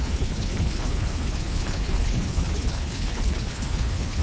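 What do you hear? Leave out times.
Steady rain falling.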